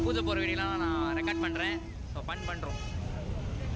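Busy street traffic of motorbikes and auto-rickshaws, a steady low rumble under many voices, with a long steady tone that stops about halfway.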